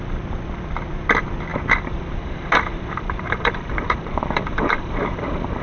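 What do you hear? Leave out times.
Irregular clicks and light plastic knocks from a clear plastic compartment tackle box of fishing lures being handled and its lid shut and latched.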